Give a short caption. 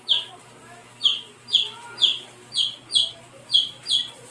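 A bird chirping repeatedly.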